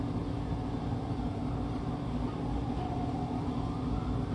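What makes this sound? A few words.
siren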